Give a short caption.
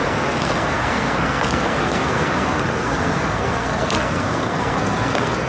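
Steady noise of dense traffic on a multi-lane urban motorway, with a few faint clicks over it.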